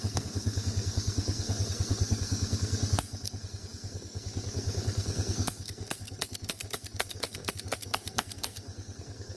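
Riding lawn mower engine idling with a steady low throb, while a CO2 air pistol fires: a sharp shot about three seconds in, then a quick string of about twenty sharp pops over roughly three seconds.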